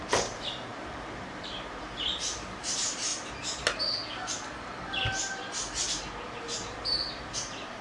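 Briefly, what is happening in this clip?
Light clicks and taps of small plastic and metal parts as a camcorder lens block is handled and taken apart, with several sharper clicks and many short high-pitched chirps and squeaks scattered throughout.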